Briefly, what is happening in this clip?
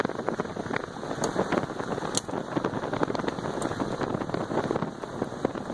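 Tyres of a 1997 Nissan Pathfinder rolling over a wet gravel forest road: a steady rushing noise with many small clicks and pops of grit and stones under the tread, with wind on the microphone.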